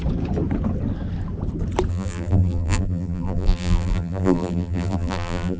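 Wind buffeting the microphone on a small open boat, a steady low rumble with water moving around the hull. A few sharp clicks, the clearest about one and a half and two and a half seconds in.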